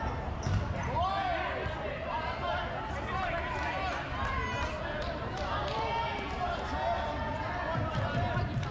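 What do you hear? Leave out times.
Dodgeballs bouncing and hitting the hard gym floor, several sharp thuds, among players' shouts and calls.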